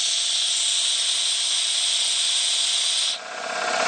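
Steady hiss of compressed air escaping at an Ingersoll Rand 60-gallon air compressor with its motor stopped. The hiss cuts off suddenly after about three seconds, and the compressor motor's running sound comes back, rising.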